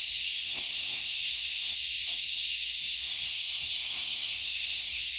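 Steady, high-pitched drone of an insect chorus, with faint rustling as a pile of sweet potato vines is lifted and shaken.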